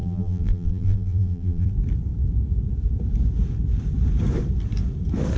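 Wind rumbling on the microphone, a steady low buffeting, with a couple of faint scrapes or clicks about four and five seconds in.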